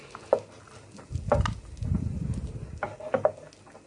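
Butter melting and foaming in a frying pan with a faint sizzle, while a cooking utensil knocks and scrapes against the pan a few times. A low rumble sits under the middle of it for about a second and a half.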